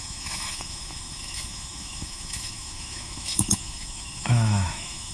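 Steady high-pitched chorus of night insects such as crickets. About three and a half seconds in, two sharp loud clicks come close together, followed by a brief voice.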